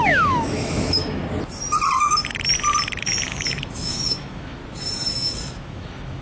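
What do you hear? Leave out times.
Miniature dachshund whining while left alone.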